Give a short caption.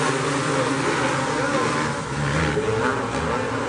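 A pack of winged outlaw karts racing on a dirt oval, their small engines running hard and rising and falling in pitch as they go through the turns.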